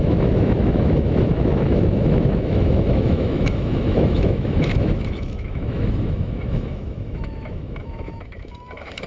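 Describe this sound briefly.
Wind rushing over the camera microphone of a hang glider in flight, a loud steady low rumble.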